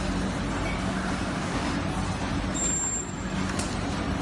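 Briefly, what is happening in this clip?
Steady factory-floor machinery noise from a PCB assembly line: an even hiss over a low hum.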